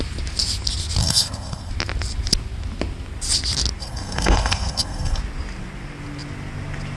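Handling noise of a plastic power bank being turned over in the hand: light rustling and scattered small clicks, with one sharp click about two and a half seconds in and a heavier knock about two seconds later.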